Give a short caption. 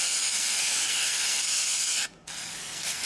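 Gravity-feed airbrush spraying paint, a steady hiss of air in long bursts.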